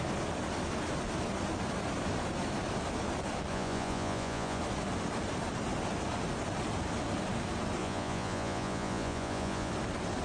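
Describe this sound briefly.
Steady rushing roar of jet aircraft in flight.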